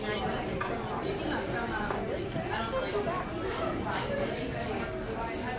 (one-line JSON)
{"title": "Founders Commons, Post Rd, Oakland, CA, USA - Supper at Founders Commons", "date": "2018-10-09 18:39:00", "description": "I use Zoom H1n to record the sound of Mills students having supper at Founders Commons which is the main dining place of Mills College. The atmosphere is good, people are relaxed.", "latitude": "37.78", "longitude": "-122.18", "altitude": "60", "timezone": "America/Los_Angeles"}